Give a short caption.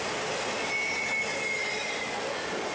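Freight train of autorack cars rolling past at close range: a steady, loud rumble of steel wheels on rail.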